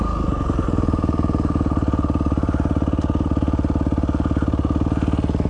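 Yamaha WR450F dirt bike's single-cylinder four-stroke engine running at low revs, with an even, rapid thump.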